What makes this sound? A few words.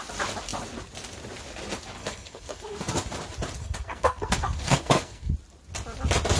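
chicken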